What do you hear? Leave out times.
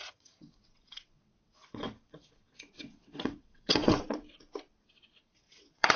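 Iron parts of a rusty antique door lock clinking and scraping as the lock is taken apart by hand, with pieces set down on a wooden workbench. The clinks and scrapes come irregularly.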